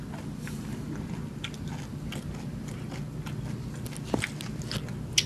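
Close-up chewing of M&M candies: faint, scattered crunching of the candy shells, with a couple of sharper clicks near the end, over a steady low hum.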